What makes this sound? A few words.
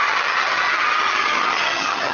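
children crowd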